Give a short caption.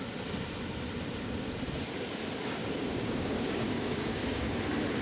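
Ocean surf breaking and washing up a sandy beach.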